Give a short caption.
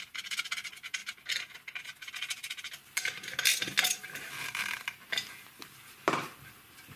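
Gloved hands rubbing and handling a bolted steel flange plate on top of a steel tank.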